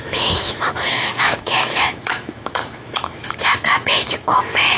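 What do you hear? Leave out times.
A person whispering close to the phone's microphone, in short breathy bits broken up by scattered sharp clicks.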